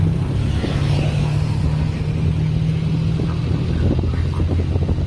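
Steady low engine drone of a moving open-sided vehicle, heard from its passenger seat along with street and traffic noise.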